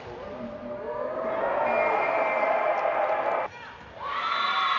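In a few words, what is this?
volleyball game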